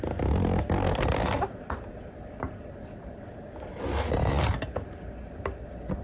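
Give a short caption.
Kitchen knife slicing through a king oyster mushroom stem on a wooden cutting board.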